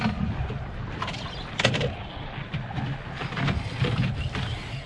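Wind buffeting the microphone and water slapping against a small boat's hull, with scattered sharp clicks and knocks, the loudest about two seconds in.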